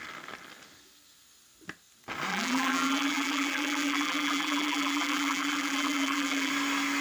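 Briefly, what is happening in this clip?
Electric blender grinding roasted peanuts in two runs.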